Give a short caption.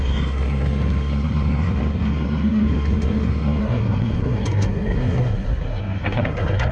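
Garbage truck's engine running loudly, its pitch falling and rising again as the engine speed changes, with scattered sharp clanks and knocks.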